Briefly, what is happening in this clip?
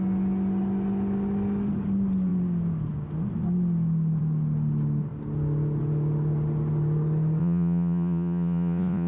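Lotus sports car's engine heard from inside the cabin while driven hard on a circuit.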